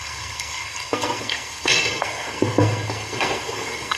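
A metal spoon stirring pasta in a pot of boiling water. After about a second of faint steady hiss, it knocks and scrapes against the side of the pot several times.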